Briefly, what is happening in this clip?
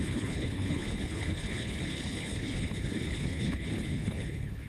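Motocross motorcycle engine at high revs, repeatedly backing off and revving up again.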